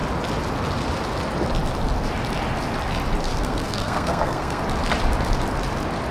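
Steady pattering of falling water on a hard surface, like rain, with scattered sharper drops through it.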